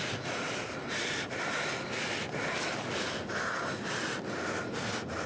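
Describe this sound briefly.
Heavy, quick breathing of people close together.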